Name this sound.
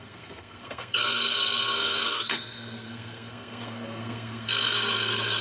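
telephone bell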